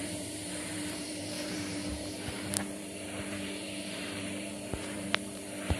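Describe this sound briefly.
Candy CS 105 TXT R front-loading washing machine in its final spin stage.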